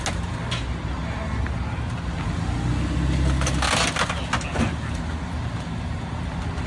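Jeep Wrangler engine running at low revs as it rests on top of junk cars, with sharp cracks and a loud crunch of car bodies and glass giving way under its weight about four seconds in.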